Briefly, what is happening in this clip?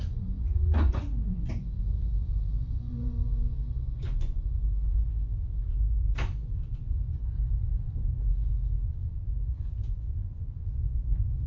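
Inside the cab of an NS VIRM double-deck electric train: a steady low hum.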